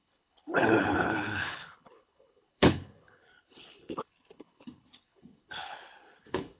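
A loud, breathy exhale lasting about a second, just after a swig of cola from a plastic bottle, then a single sharp thunk about two and a half seconds in. Soft handling noises follow, with a second, shorter breath and another knock near the end.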